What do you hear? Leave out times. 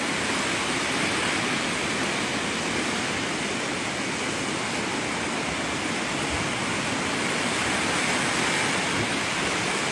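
Rough sea surf breaking against a rocky shore: a continuous, even rush of noise without pause.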